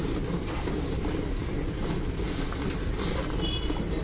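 A cow being milked by hand into a metal bucket of frothy milk: the milk streams splash into the foam as a continuous rushing noise.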